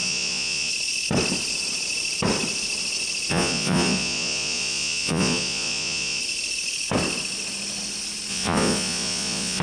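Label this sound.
fireworks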